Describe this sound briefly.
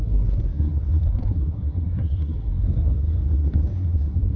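A vehicle driving through city traffic, with a steady low road and engine rumble.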